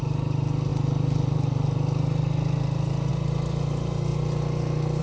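Honda 125 motorcycle's single-cylinder four-stroke engine running steadily under load on a steep uphill climb.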